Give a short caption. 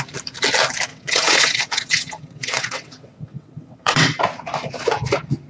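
Plastic wrapping crinkling and tearing in short irregular bursts as a sealed box of trading-card packs is opened by hand.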